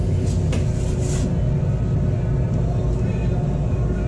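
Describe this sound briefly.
A steady low mechanical rumble, like a running engine or generator.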